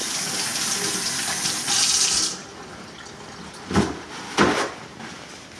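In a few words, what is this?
faucet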